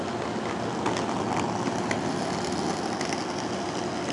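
Amtrak Amfleet passenger coach rolling slowly past on the track: a steady rumble from the wheels and running gear, with scattered clicks and ticks and a faint steady hum.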